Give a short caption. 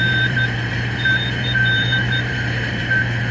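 Morse code from a 4SQRP Cricket 40A CW transceiver's audio.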